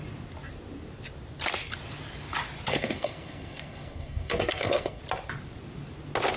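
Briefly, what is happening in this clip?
Dry, weathered firewood clattering as it is dropped off a bicycle's carrier onto bare ground, in several sharp bursts.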